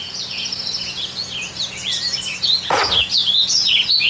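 Songbirds chirping and twittering in a quiet outdoor ambience, the calls becoming busier in the second half. About three seconds in, a short sudden noise stands out above the birdsong.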